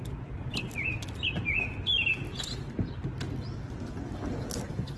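A small songbird chirping a quick run of short, up-and-down notes from about a second in until nearly three seconds, with a few sharp clicks besides.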